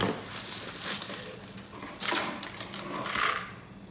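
Plastic bubble-wrap packaging crinkling in short bursts as it is handled, the loudest rustles about two and three and a half seconds in.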